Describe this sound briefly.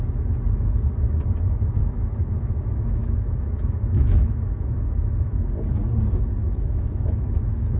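Steady low rumble of road and engine noise inside a moving car's cabin.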